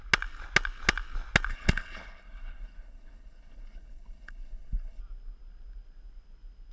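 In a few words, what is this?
pistol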